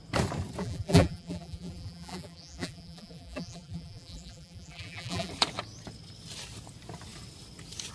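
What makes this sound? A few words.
insects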